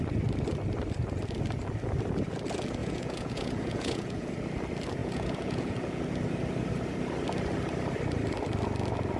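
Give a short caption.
Suzuki Address 110 scooter's small single-cylinder engine running steadily under load while climbing a dirt and gravel road, with wind buffeting the phone microphone.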